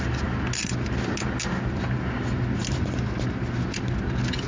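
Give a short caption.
Scattered light clicks and taps of hands working small metal and plastic parts at the crankshaft position sensor mounting under the engine, over a faint steady low hum.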